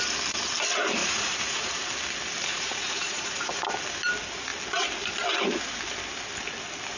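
Braised duck sizzling hot in a wok as a metal ladle stirs and scoops it out, the sizzle slowly fading. There is a scrape about half a second in and several sharp clinks of metal on metal between about three and a half and five and a half seconds in.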